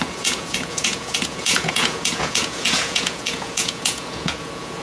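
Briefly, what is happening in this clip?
A utensil clicking against the side of a pot while stirring thick candy syrup, mixing in freshly added food colouring.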